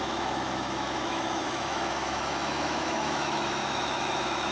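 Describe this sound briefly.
Kubota M6040SU tractor's diesel engine running steadily under load as it pulls a Maschio rotary tiller through a flooded rice paddy, growing slightly louder as it comes closer.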